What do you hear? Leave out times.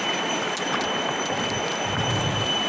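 River water rushing steadily, with a thin, steady high whine over it and a few faint clicks.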